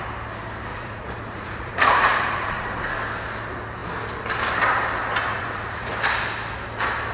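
Ice hockey play: skates scraping the ice and sticks and puck clacking, a string of sudden scrapes and hits ringing in the arena, the loudest about one and a half seconds in.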